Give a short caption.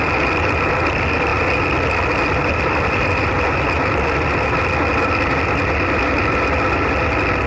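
Steady wind rush buffeting a bike-mounted action camera's microphone, mixed with road-bike tyre noise on asphalt, at racing speed of about 40–55 km/h in a pack. A constant whistling tone runs through the noise.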